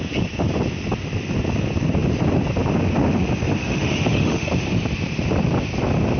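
Wind rushing and buffeting on the microphone of a moving motorcycle, loud and uneven, with the motorcycle's running and road noise beneath it.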